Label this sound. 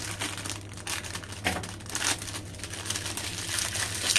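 snack packet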